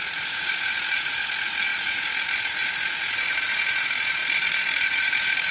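Electromechanical six-digit counter of a vintage aircraft fatigue consumption indicator stepping rapidly and continuously, giving a steady ratcheting buzz. It is driven by a test signal near its upper limit of about 44 Hz.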